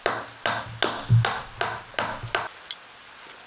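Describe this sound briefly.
Hammer driving nails through a small metal bracket into a wooden door sill.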